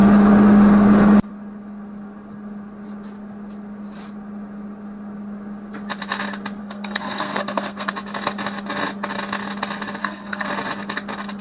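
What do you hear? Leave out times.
Wire-feed welder arc crackling and sputtering in three runs.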